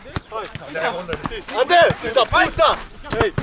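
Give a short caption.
Footballs being kicked and volleyed, a scattered run of sharp thuds of boot on ball. Players shout over them, in two loud stretches of calling.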